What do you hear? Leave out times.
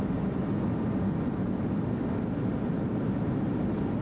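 Jet airliner cabin noise heard from a window seat: a steady low roar of engines and airflow with a faint high whine above it, unchanging throughout, as the Airbus descends toward landing.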